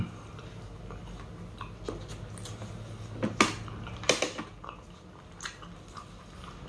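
Close-miked chewing of chicken sisig, with scattered small mouth clicks and two louder clusters of sharp clicks about three and four seconds in.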